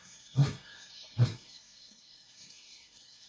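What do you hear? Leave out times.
Lion roaring.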